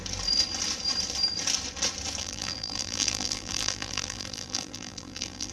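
Thin clear plastic sheet crinkling and rustling as it is handled, with soft irregular pats as a ball of egg cutlet mixture is pressed into shape by hand.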